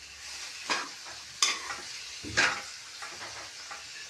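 Metal ladle stirring cooked mustard, fenugreek and spinach greens around a metal kadhai, over a steady low sizzle of the greens frying in mustard oil. Three louder strokes of the ladle against the pan stand out, about one, one and a half, and two and a half seconds in.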